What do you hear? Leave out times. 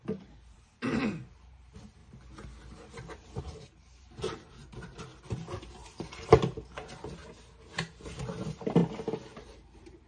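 Objects being handled and moved about: scattered knocks, clicks and rustling.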